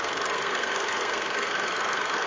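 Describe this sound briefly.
Film projector running: a steady mechanical whirr with rapid fine ticking and a faint steady whine.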